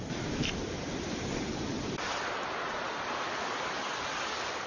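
Ocean surf washing up a sandy beach: a steady rushing noise that turns brighter and hissier about two seconds in.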